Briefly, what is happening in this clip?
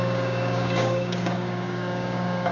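A 1943 metal planer running, with a steady drive hum and whine as its table carries a cast iron straight edge casting past the tool head.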